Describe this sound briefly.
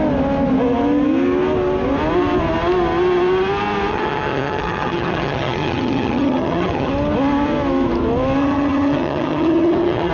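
Dwarf car's motorcycle engine heard from inside the car.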